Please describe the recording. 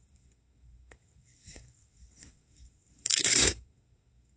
Sound effects > Objects / House appliances
CLOTHRip-Samsung Galaxy Smartphone Velcro, Golf Glove Nicholas Judy TDC
A golf glove velco rip.